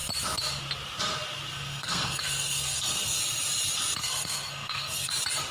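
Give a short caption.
Hand-tool work on a removed tractor front axle cover: irregular scraping and brushing strokes with sharp clinks and taps of metal.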